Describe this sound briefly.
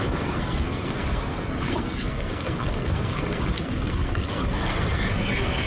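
Rough sea surging and washing against jetty rocks, with wind buffeting the microphone.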